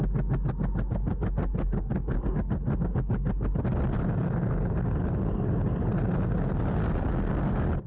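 Longboard wheels rolling over pavement, clacking rapidly and evenly as they cross the paving joints. About four seconds in the clacking gives way to a steady rolling rumble on smoother ground, with a brief drop just before the end.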